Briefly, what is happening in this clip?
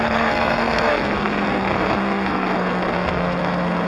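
A 2016 Yamaha R1's crossplane inline-four engine running hard on a track lap.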